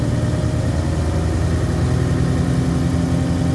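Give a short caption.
Diesel engine of a Nissan Diesel UA460 city bus, heard from inside the bus on the move.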